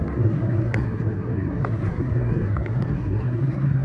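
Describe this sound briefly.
Car driving on a rough country road, heard from inside the cabin: a steady low engine and tyre rumble, with scattered small clicks and rattles.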